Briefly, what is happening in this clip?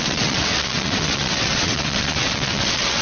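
Steady rushing noise with an uneven low rumble under it: weather on an outdoor nest-camera microphone.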